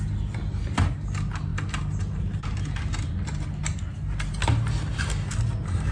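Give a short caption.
Small irregular clicks and taps of a screwdriver and metal parts as screws are taken out of a car radio head unit's sheet-metal chassis.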